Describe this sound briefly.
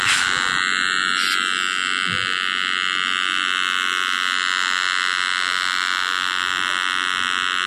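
Small DC toy motor spinning a plastic propeller.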